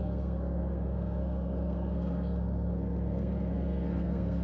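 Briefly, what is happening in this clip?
Airboat engine idling steadily.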